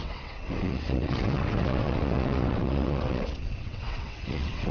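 Wind rushing over the camera microphone together with mountain bike tyres rolling fast over a dirt trail, a loud steady rumble that thins briefly about three and a half seconds in.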